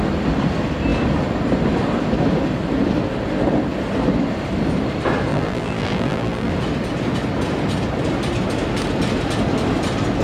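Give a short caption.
Flatcars of a slow-moving freight train rolling past, steel wheels running on the rails in a steady, continuous noise with faint scattered clicks.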